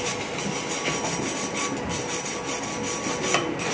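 A hand wire brush is scrubbed back and forth in quick strokes over a welded steel pipe joint, cleaning the weld.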